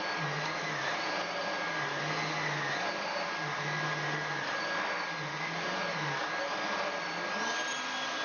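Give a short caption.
Nilfisk GM80 canister vacuum cleaner running steadily as its floor nozzle is pushed back and forth over a shag rug.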